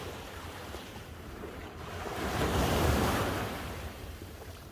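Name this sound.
ocean waves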